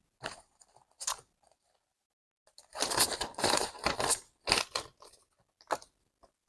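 Paper banknotes rustling and crinkling as a stack of bills is handled and fanned. There are a few scattered rustles at first, then a dense flurry of crisp rustling about two and a half seconds in, and a few more short rustles near the end.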